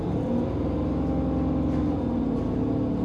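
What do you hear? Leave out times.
Cummins ISB6.7 six-cylinder diesel and Voith automatic gearbox of a Solaris Urbino 10 city bus, heard from inside the passenger cabin while driving. The engine pitch rises and falls several times as it accelerates and eases off.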